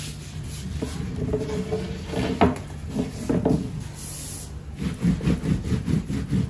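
Long thin wooden rolling pin (oklava) rolling and rubbing over a sheet of paper-thin baklava dough on a wooden tabletop, with a few light knocks near the middle.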